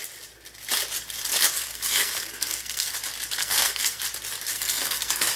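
Clear plastic packaging and small sealed plastic packets of rhinestones crinkling as they are handled, in a run of irregular rustles starting about a second in.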